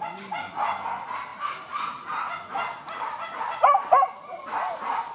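Hunting dogs barking and yelping over and over, several calls a second, with the loudest yelps about four seconds in.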